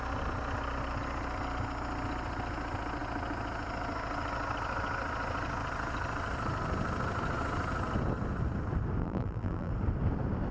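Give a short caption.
BMW R1150GS Adventure's boxer twin engine running under way, mixed with wind rushing over the microphone.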